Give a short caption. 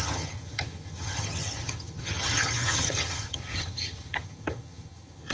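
A plastic-jug fish trap handled and pulled open by hand: the thin plastic rustles and crinkles, with scattered sharp clicks.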